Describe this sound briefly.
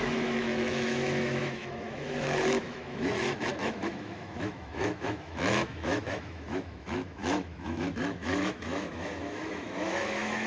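El Toro Loco monster truck's supercharged engine revving hard and falling back over and over as the truck is driven around the dirt, with many sharp bangs mixed in.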